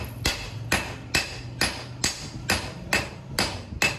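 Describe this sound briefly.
Hand hammer striking steel on an anvil, hand-forging a knife blade from twisted steel bar.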